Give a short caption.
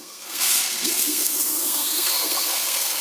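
Old Crane toilet flushing.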